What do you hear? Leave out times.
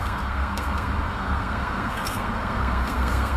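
Electric kettle heating water.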